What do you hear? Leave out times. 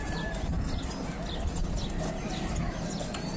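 A litter of Mudhol hound puppies nursing: faint, busy suckling clicks and smacks, with occasional thin squeaks.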